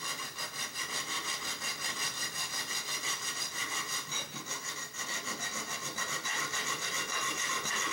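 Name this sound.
file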